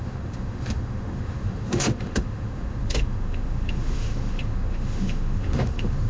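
Inside a car's cabin, the engine runs steadily and grows slightly louder as the car pulls away from the curb, with the turn-signal indicator ticking evenly from about halfway through. A couple of sharper clicks come about one and a half and two and a half seconds in.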